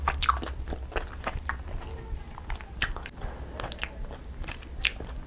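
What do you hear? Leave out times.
Close-miked chewing and biting of tandoori chicken, with many short, irregular crunches and wet clicks. A steady low hum runs underneath.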